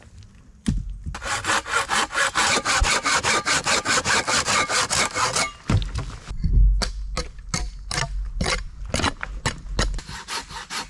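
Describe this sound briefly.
A hand saw cutting through wood in three bouts of quick, even back-and-forth strokes, with separate knocks and dull thuds of wood being handled in between.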